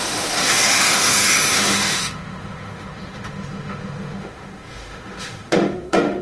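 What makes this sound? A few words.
drill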